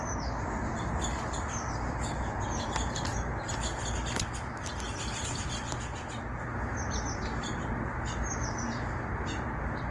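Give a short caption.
Small songbirds chirping repeatedly with short, high, falling notes over a steady low background hum.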